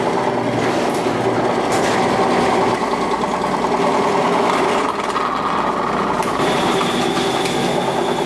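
Benchtop drill press running steadily, its bit boring holes through plastic bottle caps.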